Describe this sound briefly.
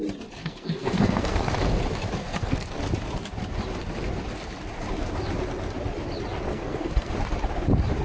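A loft full of white domestic pigeons cooing continuously, with wings now and then flapping and one sharp knock late on.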